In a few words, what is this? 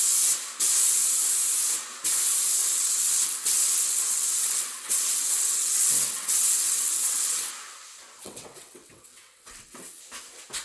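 spray gun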